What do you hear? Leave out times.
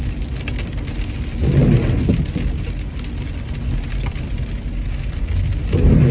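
Inside a moving car in the rain.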